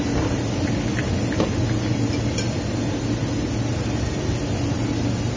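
Steady hiss and low hum of workshop background noise, with a couple of faint light clicks about one and a half and two and a half seconds in.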